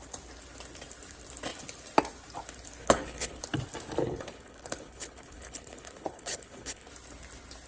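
Bacon frying in a pan: a steady sizzle with scattered sharp pops. Mixed in is the scraping of an old metal hand-crank flour sifter being worked.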